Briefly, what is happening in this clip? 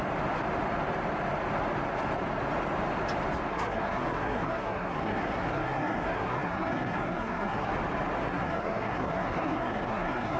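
Boeing 777-300ER cabin noise in cruise flight.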